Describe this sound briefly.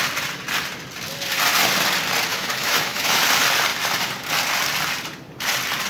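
Aluminium foil crinkling and crackling as hands fold and crimp it closed into a sealed papillote parcel.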